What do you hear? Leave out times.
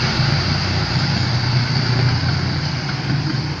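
Motor vehicle engine running steadily, with road and wind hiss from travelling along the street, slowly getting quieter.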